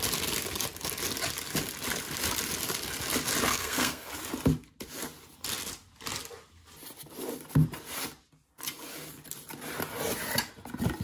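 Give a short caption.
Food packaging being torn open and crinkled by hand.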